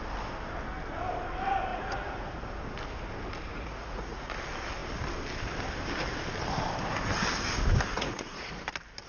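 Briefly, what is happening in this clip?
Ice hockey play on an indoor rink: skate blades scraping and carving the ice, with scattered stick and puck clacks.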